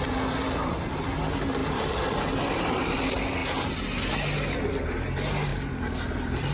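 A lowered Chevrolet S-10 mini-truck's engine and exhaust running close by: a loud, steady rush of noise with a low hum underneath.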